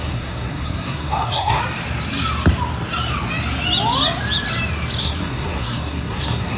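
Backyard birds chirping and singing over a low steady outdoor hum, with a single sharp thud of a soccer ball about two and a half seconds in.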